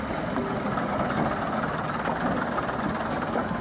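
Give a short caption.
A first-generation diesel multiple unit passing at close range.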